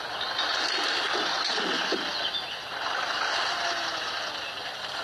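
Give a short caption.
SAME Laser 110 tractor running as it drags a heavy load of logs.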